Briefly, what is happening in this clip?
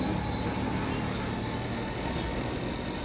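Street traffic ambience.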